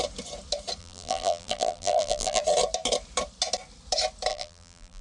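A metal spoon scraping and clicking inside a tin can, scooping out blended canned tomatoes, in quick repeated strokes that die away about four and a half seconds in.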